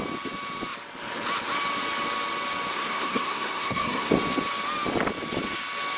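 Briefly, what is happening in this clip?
Electric pressure washer's motor and pump running with a steady high whine while its spray hisses against concrete, sped up in fast-motion playback.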